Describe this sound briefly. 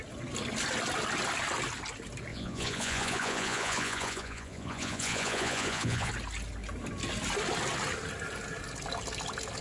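Panasonic NA-FD10X1HRM top-load washing machine in its wash cycle.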